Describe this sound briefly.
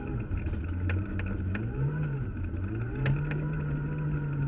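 Mitsubishi Lancer Evo X rally car's turbocharged four-cylinder engine, heard from inside the cabin, revving up and down through the gears at speed. Sharp ticks and cracks are scattered through.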